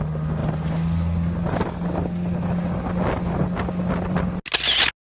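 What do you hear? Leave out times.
A small motorboat's engine running steadily at speed, with the hull slapping through the chop and wind buffeting the microphone.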